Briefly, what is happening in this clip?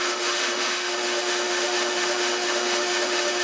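Bench grinder running steadily while the carbide teeth of a Graff Speedcutter are ground flat against its wheel.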